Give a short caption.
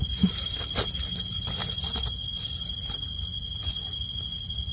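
Forest insects droning at one steady high pitch.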